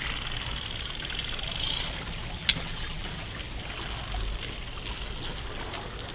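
Underwater ambience: a steady watery wash with a low rumble, and a few quick high rising dolphin whistles about two to three seconds in.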